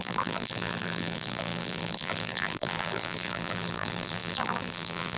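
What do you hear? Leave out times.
Chickens clucking and chirping in the background.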